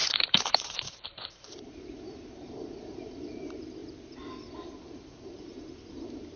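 A hare nosing and rubbing against the trail camera: a quick run of loud scrapes and clicks on the camera body for about two seconds. Then a steady low hiss with a few faint bird chirps.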